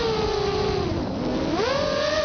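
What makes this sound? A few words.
quadcopter motors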